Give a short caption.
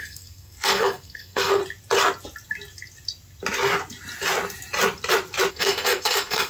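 Metal spoon scraping and pressing wet wax residue of dead bees and debris in a mesh strainer over a stainless pot, squeezing out the melted beeswax.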